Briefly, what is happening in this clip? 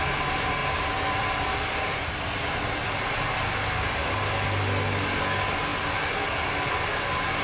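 Handheld hair dryer running steadily, blowing hot air through short hair as it is blow-dried.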